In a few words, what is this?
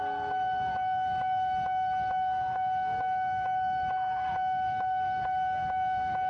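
train horn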